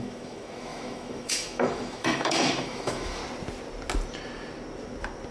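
Work on dosing-pump tubing at clear plastic dosing containers: scissors snipping the silicone tubing and a series of sharp clicks and plastic knocks, about eight in all, the loudest about two seconds in.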